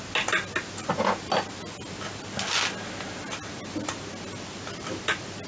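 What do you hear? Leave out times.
Irregular light metallic clicks and taps of hand tools and small bolts on an MBK Spirit scooter's crankcase, as the hex-socket bolts of the starter drive's retaining bracket are fitted.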